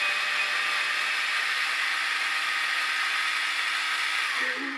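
Proctor Silex mini food chopper's motor running at full speed while its blade chops chickpeas into a paste. It stops about four and a half seconds in, winding down in pitch, and a few sharp clicks follow near the end.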